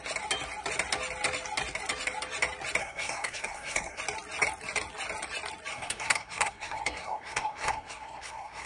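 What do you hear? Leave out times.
Wire balloon whisk beating egg and milk in a glass bowl: a fast, continuous run of clicks and scrapes of the wires against the glass.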